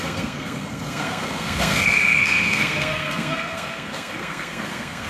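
A referee's whistle blown once, a single high steady blast of under a second about one and a half seconds in, over the constant background noise of the game and spectators.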